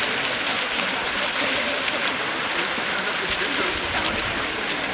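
A pack of triathletes swimming and kicking hard in open water, a steady churning splash of many arms and legs, with faint voices behind it.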